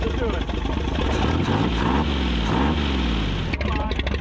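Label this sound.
car engine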